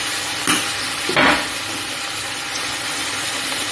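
Beef pieces sizzling in a frying pan, a steady hiss, with two sharp knocks a little under a second in and again just after, the second one louder.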